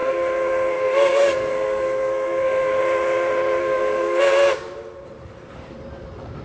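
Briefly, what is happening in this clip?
A steam train running with a steady rumble.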